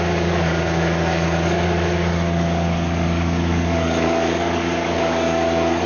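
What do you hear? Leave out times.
John Deere sub-compact tractor's three-cylinder diesel engine, just started, running steadily at high speed for a hydraulic pressure reading at wide-open throttle.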